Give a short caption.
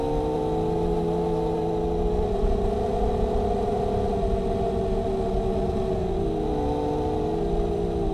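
Brushless motors and 5-inch propellers of a 250-size FPV racing quadcopter, heard from its onboard camera: a loud buzzing whine of several close pitches that rise and fall together with the throttle.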